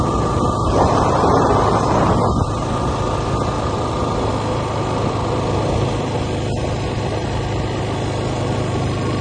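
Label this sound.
motorcycle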